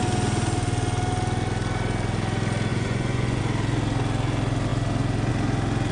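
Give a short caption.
Cub Cadet 149 garden tractor's Kohler single-cylinder engine running steadily, heard close and loud.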